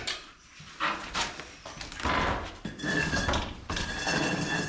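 Old wooden barn door being pulled open: one heavy thud about two seconds in, and the hinges squealing twice in drawn-out creaks as it swings.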